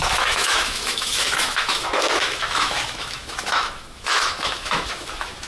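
Footsteps of several people crunching and scraping over debris on a littered floor, in uneven steps with a few louder crunches.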